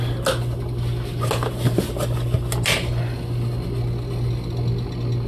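A few sharp plastic clicks and taps from handling a container of ground black pepper over the soup pot, the loudest about two and a half seconds in, over a steady low hum.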